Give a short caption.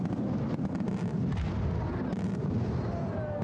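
Spanish-style professional fireworks display: a rapid, continuous barrage of aerial shells bursting with dense booms and cracks, no gap between them, and a few short whistles riding over the din.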